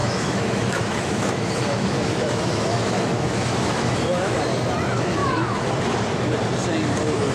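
Small nitro-engine RC race cars buzzing around the track, their engines revving up and down, over the steady din of a busy hall with voices.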